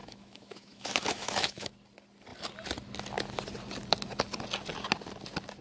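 Shipping packaging being opened by hand: a loud rustle at the very start, then scattered crinkling, scraping and small clicks of paper, plastic and cardboard.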